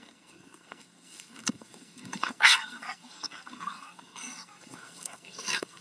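Springer spaniel giving one sharp yelp about two and a half seconds in, then a few short high whines; the yelp is the dog being stepped on by a horse.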